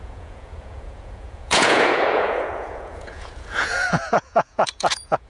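A single shot from a .444 Marlin lever-action rifle firing a 265-grain Hornady jacketed soft-point load: one sharp, loud crack about two seconds in, with a long echoing tail.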